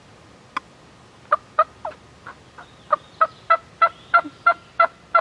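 A series of short, sharp turkey calls: one note about half a second in, a few scattered notes, then a steady run of about three a second that grows louder toward the end.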